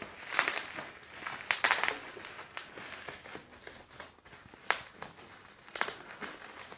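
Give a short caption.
Bubble wrap being cut and pulled off a cardboard box: irregular plastic crinkling and rustling, with scattered sharp crackles.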